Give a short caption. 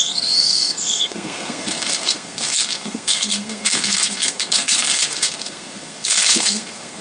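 Kitten playing on a bed: paws scrambling and pouncing on the sheet.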